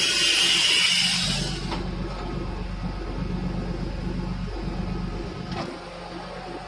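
Tractor engine running steadily while a tractor-mounted hydraulic log splitter pushes a log through its wedge. A high hiss stops about one and a half seconds in, and a few sharp cracks and knocks come near the end.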